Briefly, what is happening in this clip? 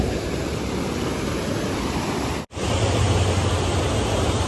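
Rushing water of a rocky waterfall cascade, a steady rush of noise.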